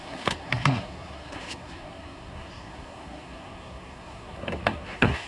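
Hut door being opened and shut: a short creak with a few sharp knocks about half a second in, then more knocks and a bang near the end.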